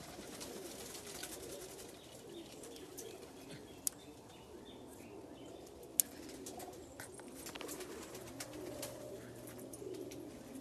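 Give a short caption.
A flock of domestic pigeons cooing together in a steady, low, warbling chorus.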